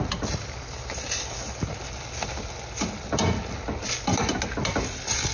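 A utensil stirring shredded cabbage in a stainless steel pot, with scattered clicks and knocks against the pot, several of them close together near the end.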